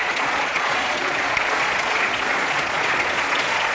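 Crowd of spectators clapping steadily to urge on a climber mid-route, with a brief whistle right at the start.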